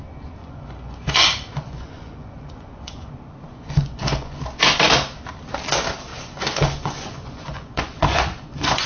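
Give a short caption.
A sealed box of hockey trading cards being unwrapped and its foil packs torn open and the cards handled.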